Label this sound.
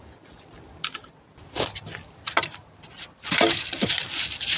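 pine needles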